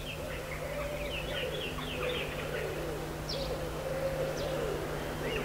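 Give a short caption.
Birds chirping in many short, quick calls, with a lower warbling line beneath them. A steady low hum runs underneath, and the whole sound grows slowly louder.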